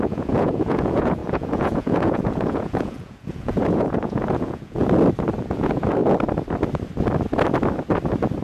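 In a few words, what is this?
wind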